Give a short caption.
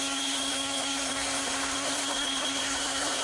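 Bandsaw running with a steady whine.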